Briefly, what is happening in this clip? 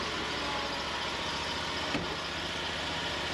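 John Deere Z-Trak zero-turn mower engine running steadily, with three short sharp clicks spread through it.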